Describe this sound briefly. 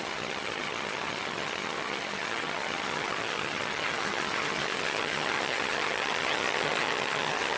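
OO gauge model trains rolling along the track: a steady rushing rumble of small metal wheels on the rails and running gear.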